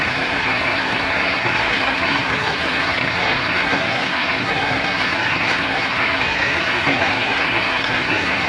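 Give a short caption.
Tractor engine running steadily near idle.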